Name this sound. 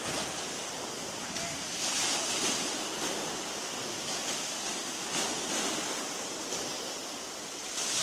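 surf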